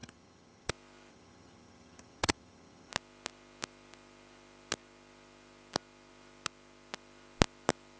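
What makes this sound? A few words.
clicks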